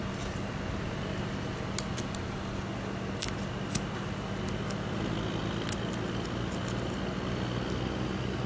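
Steady low background hum with a handful of light clicks, the loudest about three and three and a half seconds in, as a needle is pushed through cap fabric and a plastic strap with a thimble during hand-sewing.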